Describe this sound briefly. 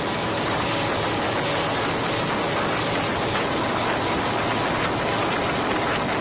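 Small boat underway: its engine runs steadily under a rush of wind and water.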